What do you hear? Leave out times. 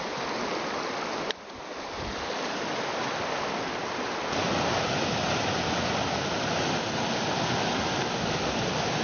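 Rushing whitewater of creek rapids at a small waterfall.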